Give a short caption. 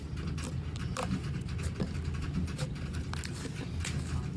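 Brown slime squeezed and kneaded by hand, giving off irregular sticky clicks and pops as air pockets burst, two of them sharper than the rest.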